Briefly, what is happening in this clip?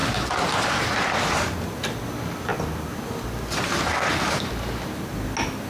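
Flour being scooped with a drinking glass and poured into a glass mixing bowl, heard as several short, soft rustling bursts with a couple of light clicks of glass between them.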